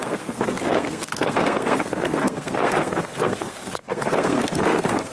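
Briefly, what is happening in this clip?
Gusty wind buffeting the camera's microphone: a dense, crackling rustle that rises and falls.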